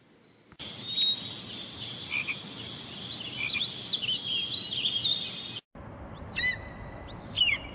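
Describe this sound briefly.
Birdsong ambience.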